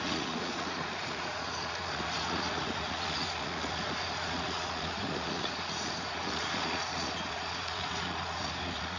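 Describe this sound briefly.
John Deere 7920 tractor engine running steadily under load as it pulls a Horsch Joker disc cultivator through the soil.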